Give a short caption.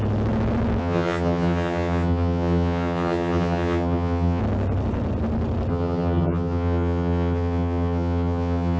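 1972 Shadow MkIII Can-Am car's V8 running steadily at low revs as the car creeps along at walking pace, heard loud from the open cockpit, with a little wind on the microphone.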